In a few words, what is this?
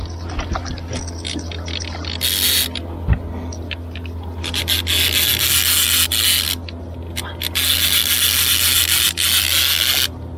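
fishing reel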